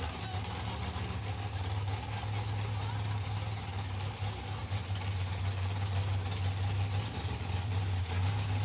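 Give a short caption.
Drag car's engine held at a loud, steady low drone on the starting line.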